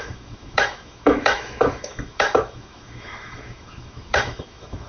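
A run of sharp clicks and taps close to the microphone, irregular, about eight in the first three seconds and one more just past four seconds.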